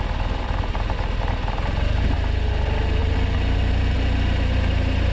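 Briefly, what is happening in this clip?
2009 BMW R1200RT's boxer-twin engine running while the bike is ridden, its note rising and falling with the throttle.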